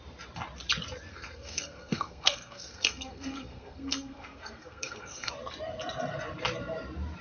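Close chewing and mouth smacks of someone eating rice and curry by hand, with soft irregular clicks as fingers mix the rice in a steel bowl.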